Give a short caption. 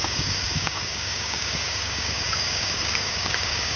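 Peanut pakoda batter deep-frying in a kadai of hot oil: a steady sizzle with many small crackles and pops.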